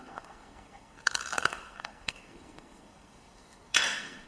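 Light plastic clicks and rattles from a round plastic watch-parts container and its clear plastic insert being handled: a short cluster of clicks about one and a half seconds in, and one sharper click near the end.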